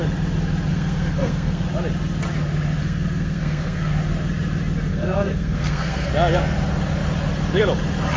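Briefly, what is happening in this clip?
A truck engine idling steadily.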